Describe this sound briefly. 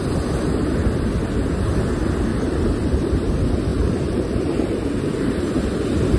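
Small sea waves breaking and washing up on a sandy beach.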